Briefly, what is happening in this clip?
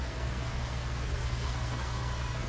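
Steady low outdoor rumble.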